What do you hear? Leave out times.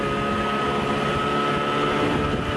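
Small outboard motors running under way, heard as three short clips one after another, each a steady engine note.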